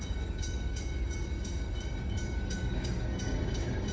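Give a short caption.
Heritage electric tram rolling across a road level crossing, heard from inside a stopped car as a steady low rumble. Over it, the crossing's warning bells ring in a fast, regular beat.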